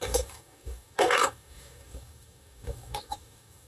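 Handling of a large glass whiskey bottle as its cap is taken off for adding vanilla beans. There are a few light clicks, one short scraping burst about a second in, then a few faint taps.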